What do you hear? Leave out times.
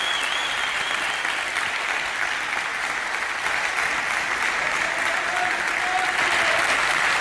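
Auditorium audience applauding steadily.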